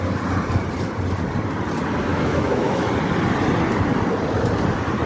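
Steady road traffic running on a highway, a little louder in the middle of the stretch.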